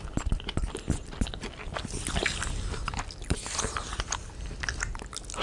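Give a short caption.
Close-miked chewing and mouth sounds of someone eating rice mixed with egg, with many short clicks, some likely from wooden chopsticks against the ceramic rice bowl.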